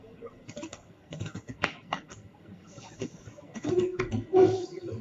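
Computer keyboard keys tapped in scattered, irregular clicks.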